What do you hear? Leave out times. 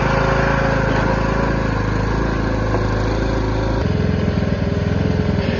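Husqvarna riding mower's engine running steadily as the mower is driven down a trailer ramp and across the grass.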